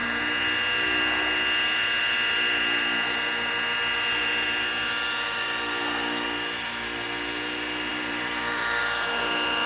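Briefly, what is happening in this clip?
Freya 90 radio-controlled model helicopter's engine and rotors running at flying speed.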